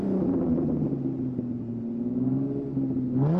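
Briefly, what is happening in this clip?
Car engine revving: a low idle.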